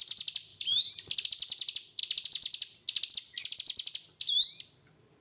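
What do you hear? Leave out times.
Ciblek gunung (hill prinia) singing over and over.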